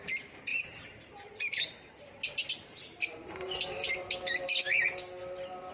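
Lovebirds chirping: many short, shrill, high calls in quick runs, some close together, over a faint steady hum.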